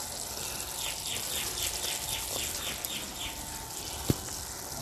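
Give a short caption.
Pot of fish curry bubbling on a wood-fired stove, with a low steady sizzle and a few sharp cracks from the fire.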